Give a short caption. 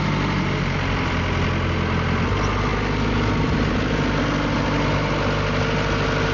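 Gradall telehandler's diesel engine running under load as it lifts and carries a heavy steel beam, its speed rising and falling several times.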